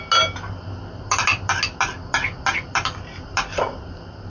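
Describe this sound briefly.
A metal spoon and chopsticks clinking and tapping against a glass mixing bowl and a small ceramic bowl while butter is scraped off into the bowl.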